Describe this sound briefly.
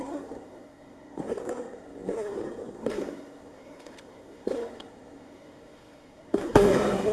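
Fireworks going off.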